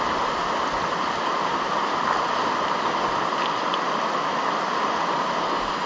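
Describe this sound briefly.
Rocky river's current rushing steadily over the stones.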